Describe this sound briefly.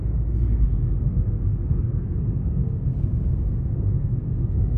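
Steady low road and engine rumble of a moving car, heard from inside the car.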